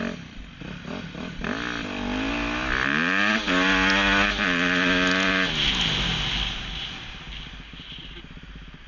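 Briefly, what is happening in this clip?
Dirt bike engine revving hard from the rider's seat.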